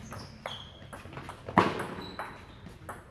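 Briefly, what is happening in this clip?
Table tennis point: soft ticks of the ball being bounced before the serve.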